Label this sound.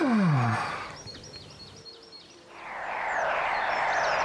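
sigh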